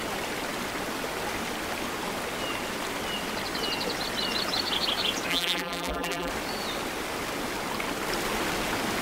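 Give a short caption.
Shallow creek trickling in a steady faint hiss.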